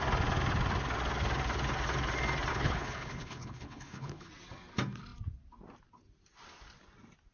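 Steady rumble of an idling vehicle engine that fades away about halfway through, with two sharp clicks as it dies down.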